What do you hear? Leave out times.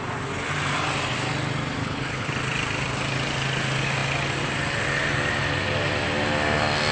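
A motor vehicle's engine running steadily: a low droning hum.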